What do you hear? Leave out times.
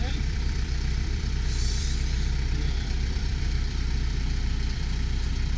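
Branson 5520c compact tractor's diesel engine idling steadily.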